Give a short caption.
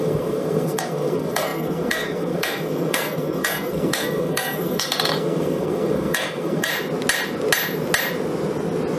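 Hand hammer striking a red-hot 5160 spring-steel knife blade on an anvil, forging it to shape.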